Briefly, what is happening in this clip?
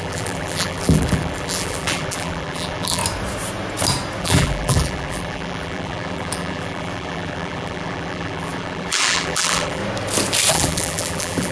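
A heavy thump as a rough log is shifted on a workbench.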